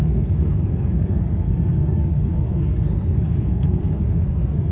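Cabin noise of a Boeing 787-10 on final approach: a steady, loud low rumble of airflow and engines heard from inside the cabin.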